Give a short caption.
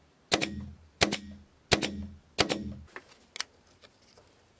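Upholstery staple gun firing staples while fabric or padding is fastened to a soft headboard.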